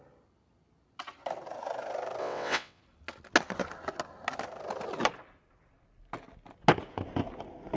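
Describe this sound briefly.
Skateboard wheels rolling on concrete, with repeated sharp clacks of the board popping and landing.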